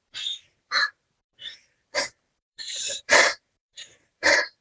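A man panting hard from exertion during a workout: about nine short, loud, noisy breaths in quick succession, roughly one every half second.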